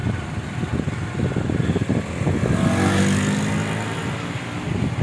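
A motor vehicle passing by on the road: its engine note and tyre noise swell about two and a half seconds in and fade again over a second or two, over a steady low rumble.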